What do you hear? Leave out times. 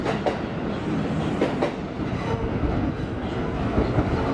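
Kintetsu limited express train moving through the station, its wheels clacking over rail joints and points in quick, uneven clicks over a low rumble.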